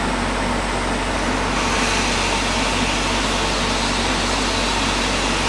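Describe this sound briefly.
Hot air rework station blowing steadily over a circuit board as it reflows solder.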